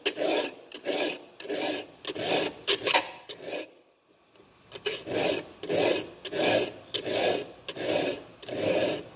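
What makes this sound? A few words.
file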